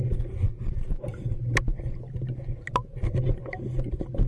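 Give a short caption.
Underwater handling noise from a dive handcam in its housing: a continuous, uneven low rumble with frequent small knocks and scrapes as the housing rubs and bumps against the diver's gear.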